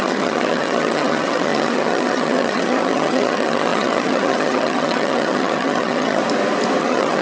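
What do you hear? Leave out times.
A steady, even hum like a ventilation fan or air conditioner, with faint pitched tones in it and no change throughout, plus a few faint clicks.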